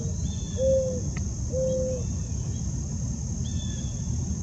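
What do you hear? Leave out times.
Mourning dove cooing.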